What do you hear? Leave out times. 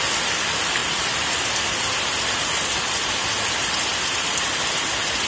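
Steady rain falling, a constant even hiss with the odd louder drop tick.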